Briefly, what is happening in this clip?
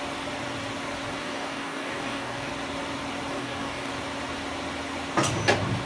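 Johnford SV24 CNC vertical machining center running with a steady hum.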